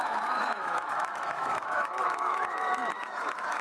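Sideline spectators cheering and shouting, many voices overlapping, with a few long held calls.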